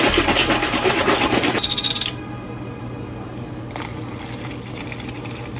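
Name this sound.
pouring liquid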